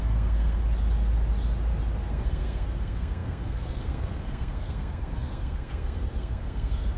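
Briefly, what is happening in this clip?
House sparrows chirping in short, scattered calls over a steady low rumble, with a couple of sharp clicks.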